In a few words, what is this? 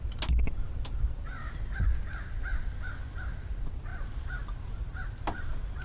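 bird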